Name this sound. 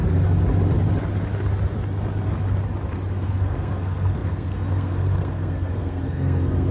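UTV engine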